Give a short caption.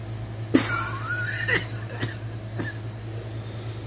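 A man coughing and clearing his throat, a reaction to an extremely sour soda.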